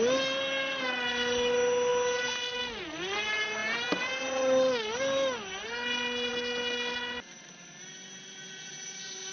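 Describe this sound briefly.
Electric motor and propeller of an RC airboat whining at speed, the pitch rising and dipping several times as the throttle is worked.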